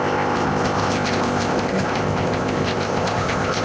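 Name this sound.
anchor chain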